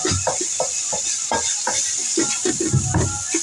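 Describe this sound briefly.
Minced-meat and vegetable filling sizzling in a pan as a utensil stirs and scrapes it, with many short clicks and scrapes against the pan.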